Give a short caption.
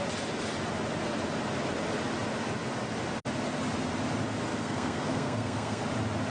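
Steady rushing of churning water and machine noise from a Vortex cook, quench and chill system working rice in its stainless perforated basket.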